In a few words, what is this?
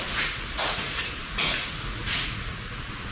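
footsteps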